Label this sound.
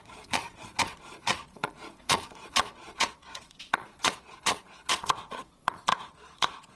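knife chopping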